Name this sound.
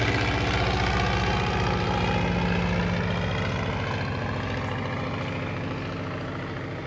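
airplane engine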